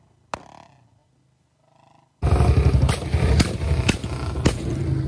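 Royal Enfield Bullet 350's single-cylinder engine thumping loudly, starting suddenly about two seconds in, with sharp exhaust backfire pops ('pataka') about every half second. Before it, only a few faint clicks.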